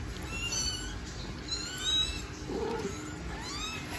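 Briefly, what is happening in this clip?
Very young kittens mewing.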